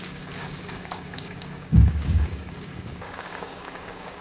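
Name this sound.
frying fish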